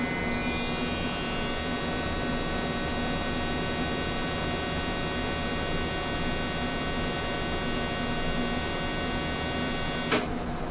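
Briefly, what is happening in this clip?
Varian Clinac 6EX medical linear accelerator switching its treatment beam on.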